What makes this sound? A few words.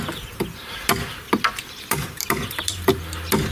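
mallet and chisel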